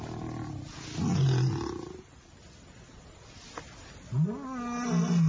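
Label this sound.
lion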